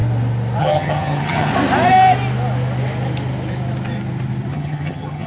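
Raised voices of roadside spectators calling out, loudest about two seconds in. Under them runs a steady low motor-vehicle engine hum that fades away near the end.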